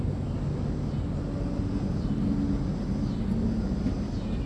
Rottenwood Creek Trail, Atlanta, GA, USA - Busy River Park
A recording of a busy trailhead taken in the middle of a patch of grass. Some people were camped out on the greenspace and others were walking. A few people passed the recording rig by foot and the sound of vehicles driving in the background is prominent. The insects were particularly active today. A child ran up to the recorder right before the fade.
Recorded with the Tascam DR-100 mkiii. Some minor eq was done in post.
Georgia, United States of America, 13 September 2020